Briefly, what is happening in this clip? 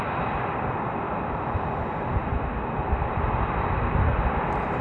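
Jet engines of a formation of F-22 Raptors, twin Pratt & Whitney F119 turbofans each, running at taxi power: a steady high whine over a broad rush.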